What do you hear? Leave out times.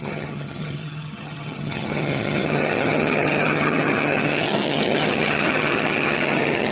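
Anar (flower-pot) firework burning.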